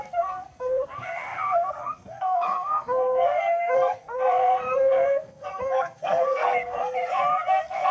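A pack of beagles baying together in full cry, several voices overlapping almost without a break, running a cottontail rabbit's trail.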